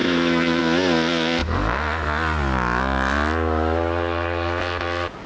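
Yamaha Ténéré 700's parallel-twin engine revving up and down as it is ridden off-road, its pitch rising and falling with the throttle. The engine sound drops away abruptly near the end.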